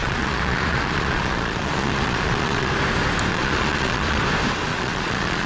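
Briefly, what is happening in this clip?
Suzuki SV650 ridden at steady cruising speed: a steady rush of wind and road noise, with the engine running underneath.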